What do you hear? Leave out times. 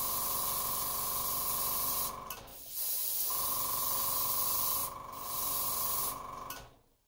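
Airbrush spraying a very light coat of dark blue acrylic paint.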